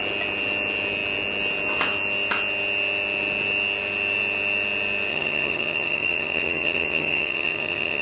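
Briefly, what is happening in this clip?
Electric hand mixer running steadily with a high whine, its beaters churning brownie batter in a glass bowl.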